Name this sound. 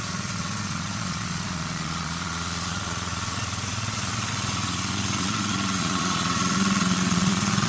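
engine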